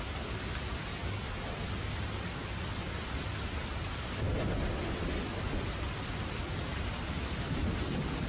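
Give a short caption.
Steady rain falling, with several deep rumbles over it.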